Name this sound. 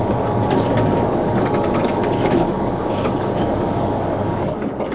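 observatory roof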